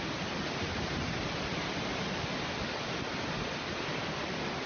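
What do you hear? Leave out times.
Ocean surf breaking, heard as a steady, even rushing wash.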